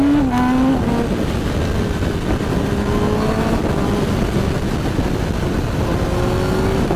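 Kawasaki ZX-10R's inline-four engine accelerating hard. Its pitch climbs, drops at an upshift about half a second in, then rises slowly under a heavy rush of wind over the microphone at high speed.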